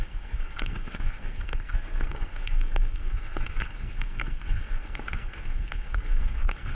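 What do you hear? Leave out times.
Mountain bike ridden fast over a gravel forest track: a constant low rumble of the tyres rolling on the loose surface, with frequent sharp rattles and clicks as the bike jolts over stones.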